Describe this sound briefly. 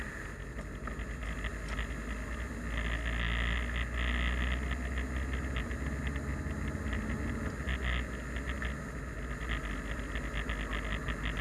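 A car driving, heard inside its cabin: a steady low rumble of engine and tyre noise.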